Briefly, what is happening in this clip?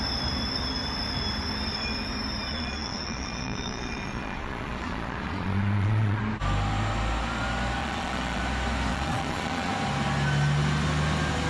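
PESA SA133 diesel multiple unit approaching and braking into a station.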